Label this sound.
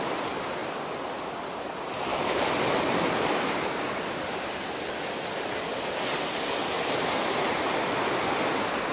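ocean waves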